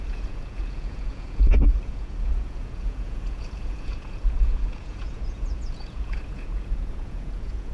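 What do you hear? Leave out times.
Canoe running down a fast, narrow river channel: a faint steady rush of water under the hull.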